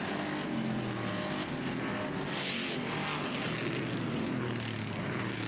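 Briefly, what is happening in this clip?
A field of Ford Crown Victoria stock cars racing around a short oval, several 4.6-litre V8 engines running hard at once, their engine notes sweeping up and down as the cars accelerate off the corners and pass by.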